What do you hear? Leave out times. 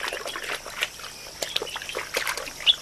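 Water trickling and splashing as an African spoonbill sweeps its bill side to side through shallow water beside a wading black heron. Scattered chirping bird calls come through.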